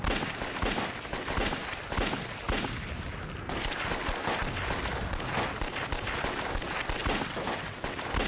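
Dense rifle and machine-gun fire from a film battle scene. Many shots a second overlap, with a short thinner patch about two and a half seconds in.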